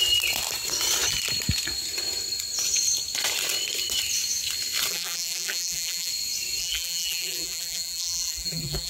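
Dry leaf litter rustling and twigs crackling as a bitter bamboo shoot is dug out of the forest floor and pulled up by hand. Behind it runs a steady high-pitched insect drone, with a few short bird chirps.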